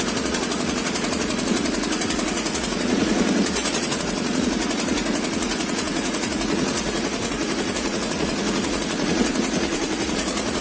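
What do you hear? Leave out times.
Freshly overhauled Kirloskar two-cylinder water-cooled diesel engine running with a loud, fast, hard knocking beat. It swells louder briefly a few times.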